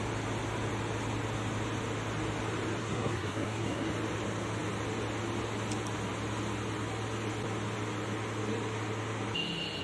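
Steady room noise: a low, unchanging machine hum under an even hiss.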